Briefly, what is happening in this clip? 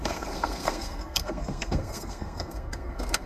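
Small plastic clicks and rattles of wiring plugs and cables being handled and pushed into the back of a car stereo head unit.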